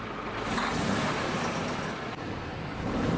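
Mercedes-Benz Actros 1853's 12.8-litre inline-six diesel engine idling steadily, freshly started.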